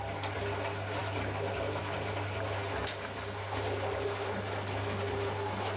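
Polar Westa-85 front-loading washing machine running a wash cycle: a steady motor hum as the drum turns the wet laundry.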